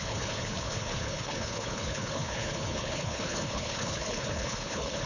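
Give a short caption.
Claas Lexion combine harvester working under load as it cuts and threshes rapeseed: a loud, steady drone of diesel engine and threshing machinery with a fast low pulse underneath.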